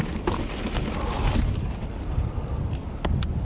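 Giant Trance 29er mountain bike riding down a steep dirt drop: a steady low rumble of tyres over the ground and the bike, with two sharp knocks near the end.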